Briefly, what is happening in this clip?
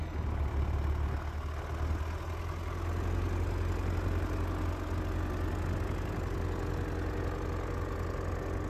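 Two-stroke chainsaw cutting through a log, its engine note wavering up and down under load.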